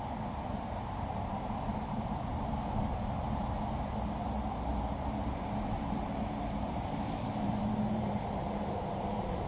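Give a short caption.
Steady road traffic noise from passing vehicles.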